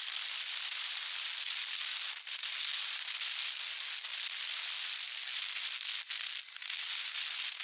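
Dense, even crackling hiss with no low sounds and a few faint clicks: backyard sound played fast-forward along with the sped-up footage.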